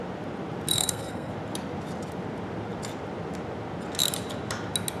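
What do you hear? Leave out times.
Ratchet wrench with a 14 mm socket clicking in a few short runs as it snugs down the nut holding a copper cable lug on a welding ground clamp, over a steady background hiss.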